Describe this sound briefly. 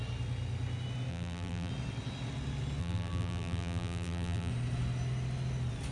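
City bus drivetrain heard from inside the passenger cabin as the bus pulls away and accelerates: a steady low engine rumble with a thin whine that climbs, drops back and climbs again through the gears.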